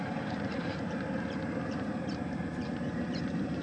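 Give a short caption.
Traxxas TRX-4 scale RC crawler's stock brushed electric motor and geared drivetrain whining steadily as it drives through dry grass.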